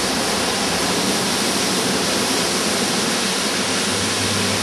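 Steady rushing background noise with no distinct events, and a low hum coming in about four seconds in.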